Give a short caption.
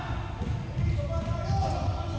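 Basketball game in a large echoing gym: a ball bouncing repeatedly on the wooden court amid players' shouts and calls.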